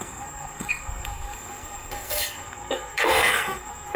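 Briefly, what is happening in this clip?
A man coughing: a shorter cough.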